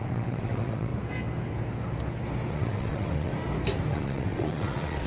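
Steady city traffic noise with a low hum, broken by a few short clicks.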